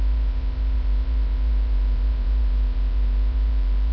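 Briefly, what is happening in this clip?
Steady low electrical hum with a few faint higher steady tones and light hiss, unchanging throughout: mains hum picked up in a webcam recording.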